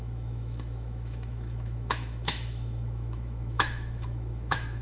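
Plastic teeth of a toy crocodile dentist game pressed down one by one, a handful of short sharp clicks a second or so apart, over a steady low hum.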